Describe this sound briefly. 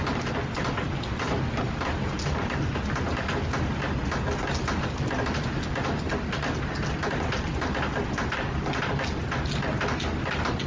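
Heavy rain falling steadily, with many sharp drop impacts close by.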